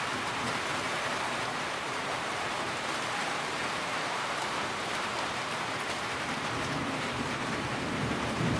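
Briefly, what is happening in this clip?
Heavy rain drumming steadily on a corrugated roof and splashing off the eaves.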